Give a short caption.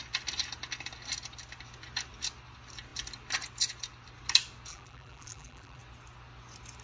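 Scattered small metallic clicks and taps of screws, a screwdriver and a metal headlight mount being handled as the light's side screws are taken out and it is fitted.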